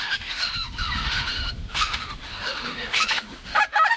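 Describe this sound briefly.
Large flock of geese calling overhead, many overlapping honks and yelps at once.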